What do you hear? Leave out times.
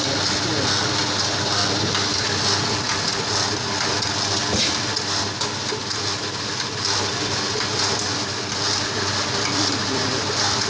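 Maksindo BA60 round dough divider running steadily while it divides and rounds dough: a constant motor hum under an even hiss.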